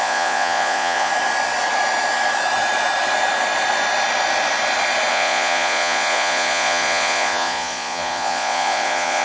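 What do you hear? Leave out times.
Hair dryer running steadily, blowing air across wet acrylic paint.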